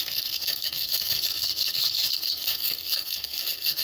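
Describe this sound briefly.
Wire brush scrubbing rusty cast-metal gun parts in a dish of liquid.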